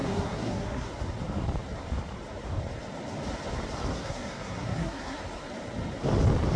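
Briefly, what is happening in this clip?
Rough sea waves surging and breaking against rocks, with strong wind buffeting the microphone.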